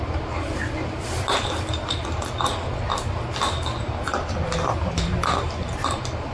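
A puppy gnawing at a chew toy hanging on a rope: a scatter of faint, irregular clicks and ticks from teeth on the toy, with one sharper click nearly one and a half seconds in.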